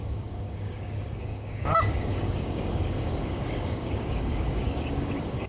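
A Canada goose gives one short, loud honk about one and a half seconds in, over a steady low background rumble.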